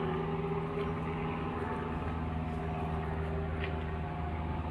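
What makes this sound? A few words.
engine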